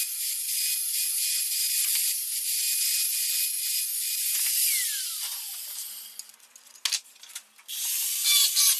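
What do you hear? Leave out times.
Straight die grinder with a small abrasive wheel spinning at high speed against steel parts, a high wavering whine over a hissy grinding noise.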